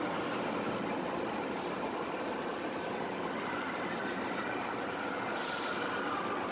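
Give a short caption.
Steady din of an indoor amusement park, with rides running all around.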